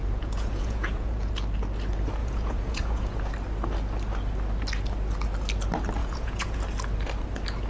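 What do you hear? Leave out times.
Close-miked eating: chewing of spicy instant noodles and grilled chicken, with scattered sharp clicks over a low steady hum.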